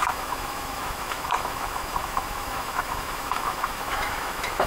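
Handling noise as a camera is picked up and repositioned: quiet, scattered small clicks and taps. Two sharp clicks come right at the start and another about one and a half seconds in.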